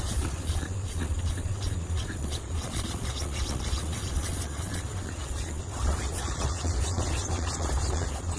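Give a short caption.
Light rustling and scratching of a nylon pop-up ball pit tent and its plastic balls as two Shih Tzu puppies scramble about in it, with a few small knocks.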